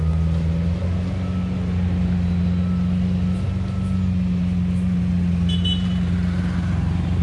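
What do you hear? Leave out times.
Supercar engine sound: first a Lamborghini Huracán running at low speed amid street noise.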